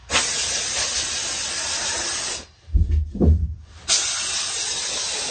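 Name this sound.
air blow gun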